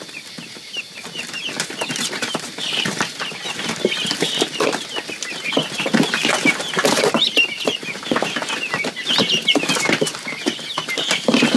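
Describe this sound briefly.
A cage of four-week-old guinea fowl keets calling continuously with many short, high chirps, broken by occasional sharp knocks and scuffles.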